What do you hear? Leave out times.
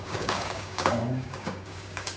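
Scissors cutting through packing tape and bubble wrap on a cardboard box.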